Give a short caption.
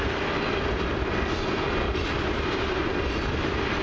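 A loaded freight train of ethanol tank cars rolling steadily past on jointed track: a continuous wheel-and-rail rumble with clickety-clack.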